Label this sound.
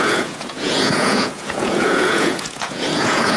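breathing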